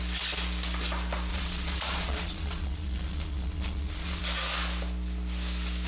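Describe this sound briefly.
Plastic packaging and bubble wrap crinkling and rustling in several short bursts as a parcel of comic books is pulled open, over a steady low electrical hum.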